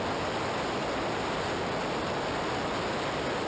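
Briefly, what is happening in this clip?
Steady rushing wind and road noise on an action camera mounted outside a vehicle travelling at highway speed on a wet road.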